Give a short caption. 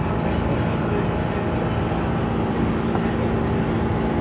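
Steady hum of a New York City subway car standing at a station platform: ventilation and electrical equipment running at an even pitch with a few steady tones. There is no sign of the train moving.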